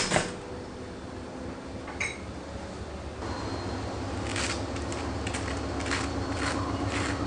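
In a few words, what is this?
toaster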